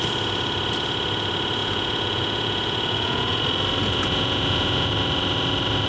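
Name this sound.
blower motor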